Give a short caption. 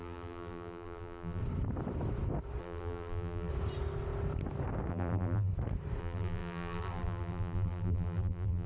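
Yamaha scooter riding along a street.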